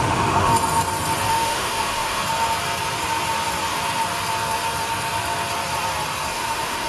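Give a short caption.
Band sawmill cutting a teak log: a steady machine whine under a dense, high hiss of the blade in the hard wood.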